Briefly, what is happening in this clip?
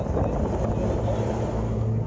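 A car's engine and road noise heard from inside the cabin while driving.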